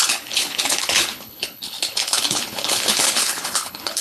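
Makeup items being handled and rummaged in a zippered fabric cosmetics pouch: a quick, uneven run of clicks and rustles.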